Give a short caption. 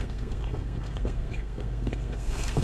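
Close-miked crunchy bites and chewing of breaded Korean fried twigim, with a handful of louder crunches spread through and small crackles between them. A steady low hum sits underneath.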